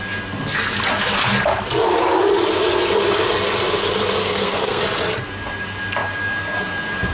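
Water rushing hard from a kitchen tap for about four seconds, starting about a second in and cutting off suddenly.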